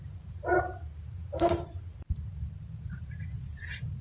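A soft, faint rasp near the end as a curl-defining brush is drawn through wet, cream-coated curly hair, after two brief faint mouth sounds in the first two seconds.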